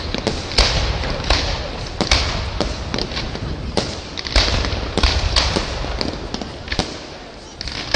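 Aerial firework shells bursting in quick, irregular succession: sharp bangs over a low rumble. The bangs thin out briefly about seven seconds in, then a tight cluster of them follows.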